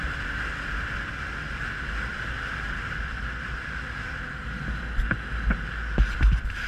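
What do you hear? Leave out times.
Dirt bike ridden at speed: engine running steadily under heavy wind rush on the microphone.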